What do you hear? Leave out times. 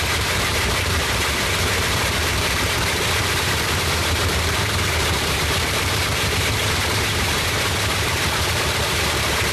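Bristol Hercules 14-cylinder sleeve-valve radial aircraft engine running steadily with its propeller turning.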